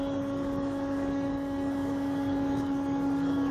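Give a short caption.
Wirtgen 1000VC cold milling machine's diesel engine running steadily at constant speed, a continuous drone with a few faint clicks.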